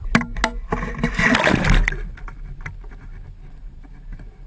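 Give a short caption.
Sea water lapping and splashing against a fishing kayak's hull.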